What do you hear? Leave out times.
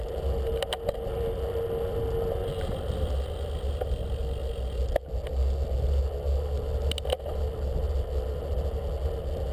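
Riding a bicycle, heard from a camera on the bike: wind rumbling on the microphone with a steady hum, and scattered knocks and rattles as the bike rolls over the paving.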